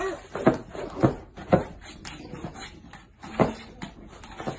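A series of about five sharp thumps and knocks, irregularly spaced, with lighter ticks between, from a baby and a bulldog bumping and patting against a leather couch.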